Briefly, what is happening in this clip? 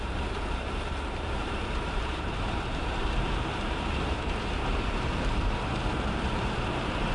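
Steady road noise of a car driving along a city street: a low rumble with tyre hiss.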